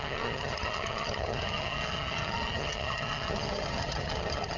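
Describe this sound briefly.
Racing kart engine at full race pace, heard from a camera mounted on the kart.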